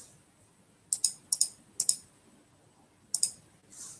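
Clicking at a computer: four quick pairs of short, sharp clicks, the first about a second in and the last near the end, over a quiet room.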